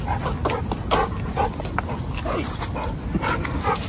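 A dog making a string of short sounds, with the loudest burst near the end.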